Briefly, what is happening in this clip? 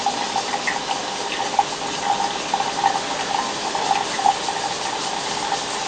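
Pour-over coffee brewing.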